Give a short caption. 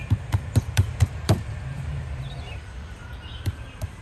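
Hands patting and pressing a ball of soft dough flat on a table top: scattered taps and slaps.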